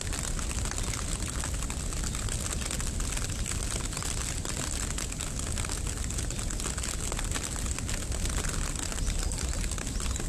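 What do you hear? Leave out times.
Steady rain, a dense, even crackle of drops pattering.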